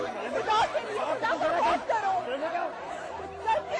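Crowd chatter: several voices talking over one another at once.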